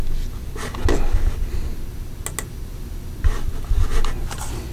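A few faint, scattered computer mouse clicks, with a quick double click about halfway through.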